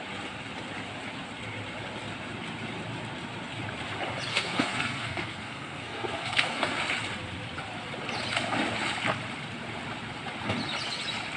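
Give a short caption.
Water splashing from a person swimming in a swimming pool, over a steady background hiss.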